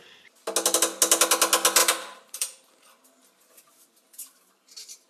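A cordless impact driver runs for about a second and a half, hammering rapidly as it drives a screw into the wooden cabinet frame. A few light knocks and clicks follow as the frame is handled.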